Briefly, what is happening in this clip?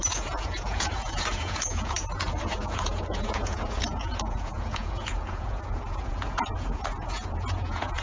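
Nylon webbing straps and metal buckles of a Max Vest II body-weight support harness being handled and adjusted.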